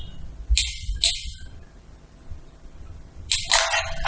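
Computer mouse clicks: two separate clicks about half a second apart near the first second, then two quick clicks close together near the end.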